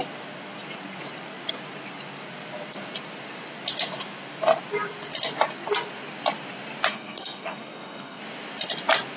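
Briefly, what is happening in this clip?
Computer mouse buttons clicking, irregularly spaced, some single and some in quick pairs, over a faint steady background hiss.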